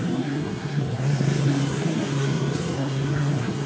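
A steady low hum under a faint, even background noise.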